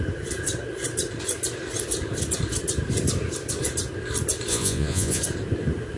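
Steel grooming shears snipping through a standard poodle puppy's dense coat in quick, even cuts, about four or five a second, stopping about a second and a half before the end.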